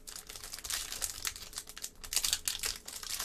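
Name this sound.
card pack wrapper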